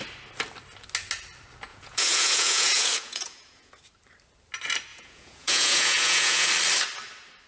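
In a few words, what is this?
cordless ratchet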